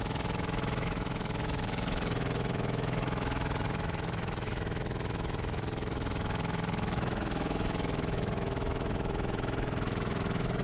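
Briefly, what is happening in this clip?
Fishing boat's engine running steadily, a loud even drone with no change in speed.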